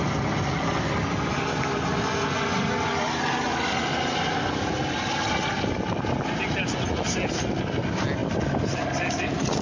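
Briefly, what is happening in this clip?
Trophy truck's V8 engine racing past.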